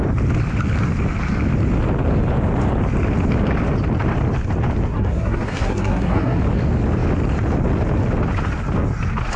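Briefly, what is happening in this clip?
Wind buffeting the camera microphone as an enduro mountain bike is ridden fast down a dirt trail, with a steady rush of tyre and wind noise broken by many short knocks and rattles from the bike over rough ground.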